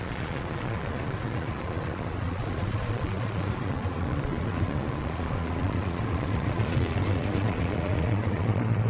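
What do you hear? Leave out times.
Rio Grande diesel freight locomotives passing: a low, steady diesel engine rumble from a passing train.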